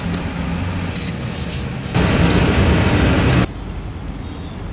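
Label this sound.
water pouring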